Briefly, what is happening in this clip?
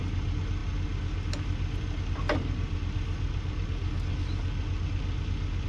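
A farm vehicle's engine running steadily.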